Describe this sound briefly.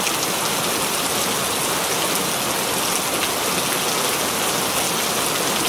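Steady rain: an even, dense hiss with scattered sharper drop ticks.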